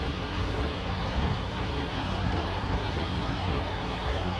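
Massey Ferguson 1155 tractor's Perkins V8 diesel running steadily, the tractor stopped after its pull.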